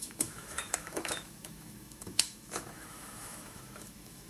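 A few light clicks and taps of a USB-C cable being unplugged, turned end for end and plugged back into a pen-style soldering iron. The sharpest click comes about two and a half seconds in.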